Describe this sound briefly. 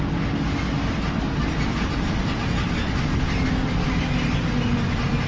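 Interior of a Solaris Urbino 18 articulated city bus under way, heard from over a wheel arch: a steady rumble of engine, drive axle and road noise while driving.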